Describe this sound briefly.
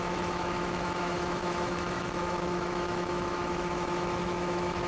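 Two-stroke 50 cc engine of a Derbi Senda DRD motorcycle running at steady high revs through an open Turbo Kit sport exhaust while riding.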